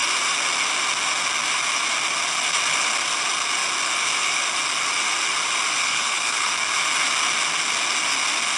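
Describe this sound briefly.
RS-25 liquid-hydrogen rocket engine firing steadily on a test stand: a constant, hiss-like rushing roar that stays level, mostly high in pitch with little deep rumble.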